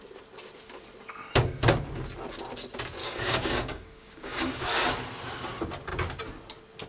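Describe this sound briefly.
Hands working parts and cables into a steel Compaq ProLiant 3000 server chassis: rubbing and shuffling with scattered sharp clicks and knocks.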